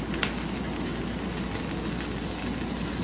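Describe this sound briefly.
Squash seeds sizzling in a little oil in a frying pan as they pan-roast. It is a steady crackle with scattered small pops.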